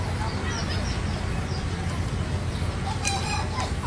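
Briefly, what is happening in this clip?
Background rooster and small birds: faint high chirps over a steady low rumble.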